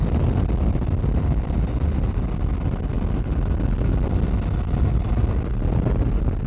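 Wind rushing over a helmet microphone on a KTM 790 Adventure accelerating away. The motorcycle's parallel-twin engine is faint beneath the wind, rising in pitch as it is upshifted with the quickshifter.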